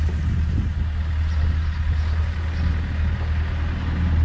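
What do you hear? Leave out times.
A vehicle engine running with a steady low drone.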